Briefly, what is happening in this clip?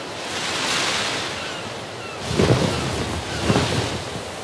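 Ambient sound bed of rushing, surf-like noise that swells and fades in slow waves.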